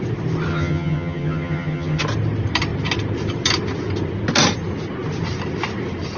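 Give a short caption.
Small metal bicycle parts clinking and tapping by hand as the fork and headset are fitted to a bare frame. It comes as scattered sharp clicks.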